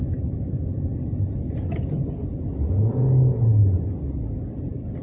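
Car engine and road noise heard from inside the cabin while driving slowly, with the engine note rising and falling briefly about two and a half seconds in. A short click sounds about one and a half seconds in.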